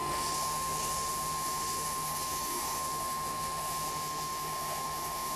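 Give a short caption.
Dry-cleaner's spotting gun spraying onto a stain on a silk scarf, the stage where the stain is washed out.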